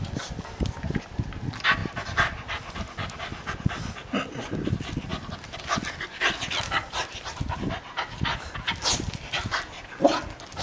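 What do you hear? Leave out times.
A dog panting hard while it plays, over frequent short scuffs and clicks.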